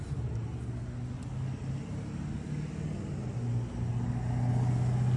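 A motor vehicle running with a steady low hum that gets louder about three and a half seconds in.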